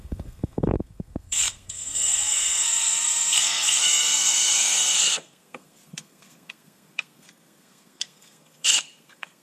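Power drill enlarging the holes in the winch wiring harness's end terminals so they fit over the battery bolts. Handling clatter, then the drill spins up and runs steadily for about three and a half seconds, its pitch dipping briefly as the bit bites, before cutting off. Light clicks and taps follow.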